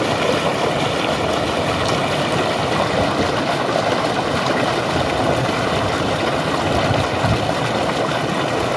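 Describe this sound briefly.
Heavy, steady gush of water pouring from a 25 HP submersible pump's large outlet pipe and plunging into a full concrete tank: a constant loud splashing rush at full flow.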